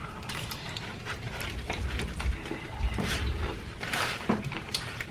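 Breaded fried chicken being bitten and chewed close to the microphone: irregular crisp crunches, with the loudest ones a little past halfway.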